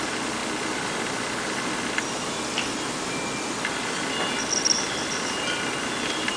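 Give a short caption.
Cat lapping water from inside a glass vase-shaped fish bowl: faint, scattered little plinks and clicks over a quiet hiss.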